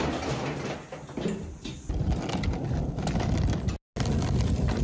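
Suitcase wheels rolling over an asphalt street, a continuous rattling rumble, broken by a brief dropout about three and a half seconds in.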